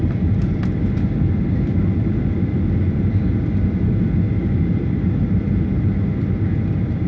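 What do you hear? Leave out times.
Steady cabin noise of a jet airliner descending on approach to land: a constant rush of engine and airflow noise with a few faint steady whining tones above it.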